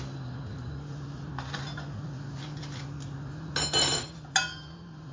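Metal kitchenware clanking: a loud clatter with a ringing tail about four seconds in, then a single ringing clink half a second later, over a low steady hum. A few faint taps come earlier.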